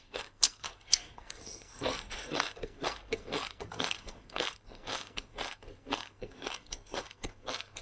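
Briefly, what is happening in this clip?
Close-miked chewing of a crunchy seed snack.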